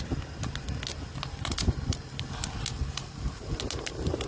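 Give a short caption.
Wood fire crackling, with irregular sharp pops from the burning logs.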